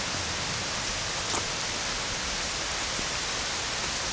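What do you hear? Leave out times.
Steady hiss of water, like rain or rushing runoff.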